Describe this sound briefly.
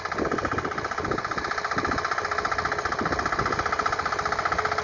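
Walk-behind tractor engine running steadily as it pulls a ridging plough through tilled soil, growing louder as the machine comes closer.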